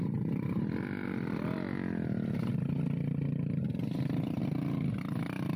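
Small motorcycle engine labouring and revving up and down as it carries a load of oil palm seedlings over rough, muddy ground.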